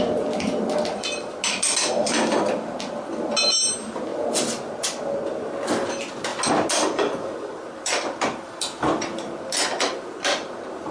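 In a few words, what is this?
hand tools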